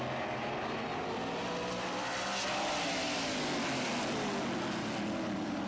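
A pack of open-wheel modified race cars running at speed. Their engine note swells as the cars pass close by about two and a half seconds in, and the pitch drops as they go by.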